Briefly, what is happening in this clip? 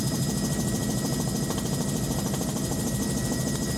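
Bell 206B3 JetRanger helicopter in flight, heard from inside the cabin with the doors removed: the steady beat of the rotor and transmission underneath a constant high turbine whine from its Allison 250 turboshaft, with loud wind rush, as it flies the approach to land.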